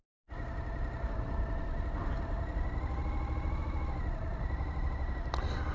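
Motorcycle engine running steadily at low speed, its pitch rising slightly a few seconds in and then easing back, over a low rumble. The sound drops out completely for a moment near the start, and there is a single click near the end.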